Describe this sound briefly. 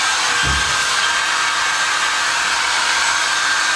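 Small handheld hair dryer running steadily: a constant rush of blown air with a faint steady whine.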